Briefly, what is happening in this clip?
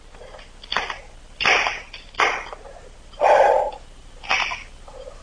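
A man's short, sharp breaths and grunts.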